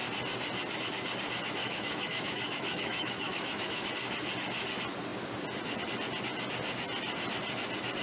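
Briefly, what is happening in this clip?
A hand-held sanding block rubbing a thin balsa wood sheet in quick, short back-and-forth strokes to thin it down, giving a steady scratchy rasp. It stops briefly a few times.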